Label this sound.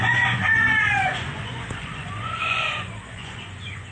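rooster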